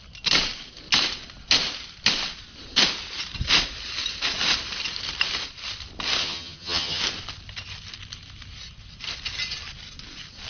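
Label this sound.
leaf litter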